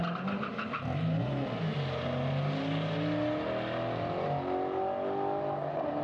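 Chevrolet Corvette launching off a drag strip start line and accelerating hard, its engine pitch climbing and dropping back with each of several upshifts as it pulls away. Tires chirp briefly at the launch.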